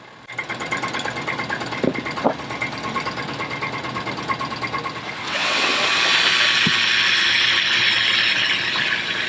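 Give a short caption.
Industrial sewing machine with a belt-driven motor: the motor hums steadily.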